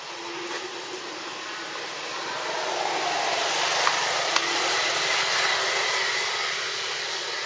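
A vehicle passing by: an even hiss that builds over a few seconds, peaks about halfway through and fades. Two short clicks come near the middle.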